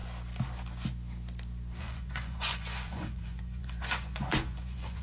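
Pages of a paperback book being leafed through: several short papery rustles and flicks, the sharpest near the end, over a steady low hum.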